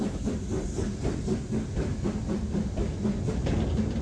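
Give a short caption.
BR Standard 9F two-cylinder 2-10-0 steam locomotive passing at speed, its exhaust beating in a steady rhythm.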